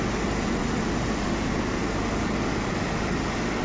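A standing Nilgiri Mountain Railway rack steam locomotive giving off a loud, steady rushing hiss, unbroken and without any rhythm.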